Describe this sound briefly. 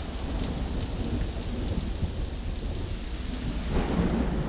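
Thunderstorm: steady rain falling throughout.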